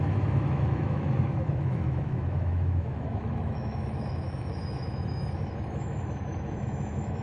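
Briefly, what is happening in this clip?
Cabin sound of a NABI 416.15 transit bus with a Cummins ISL9 diesel engine: engine and road noise heard on board.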